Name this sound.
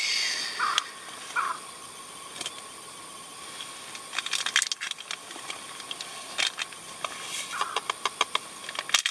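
gas stove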